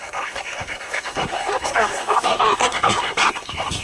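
Old golden retriever panting hard with its mouth open, in quick, even breaths that grow a little louder about two and a half seconds in.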